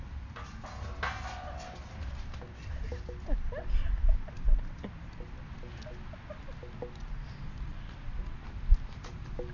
Nea Paralia (Garden of Sound), Thessaloniki, Greece - Playing with sound sculptures during a sounwalk with friends
The Garden of Sound has a lot of sound sculptures, we had a great time with them during a soundwalk for World Listening Day 2012.
Salonika, Greece, 19 July 2012